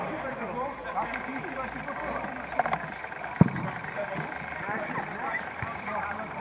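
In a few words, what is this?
football players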